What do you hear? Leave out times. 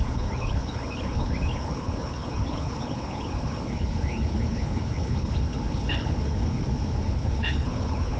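Wetland ambience: many short bird chirps and calls over a steady high hum and a low rumble.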